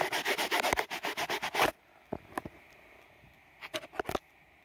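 Handling noise from the camera lens being wiped: fast rubbing and scraping right against the microphone for about two seconds, then a few light knocks from handling the camera.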